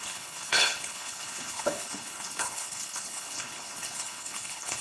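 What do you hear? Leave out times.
Chicken thighs frying skin-side down in hot fat in a pan: a steady sizzling hiss. A few sharp taps or clicks cut through it.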